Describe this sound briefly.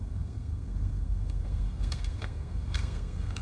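Low, steady rumble of room ambience.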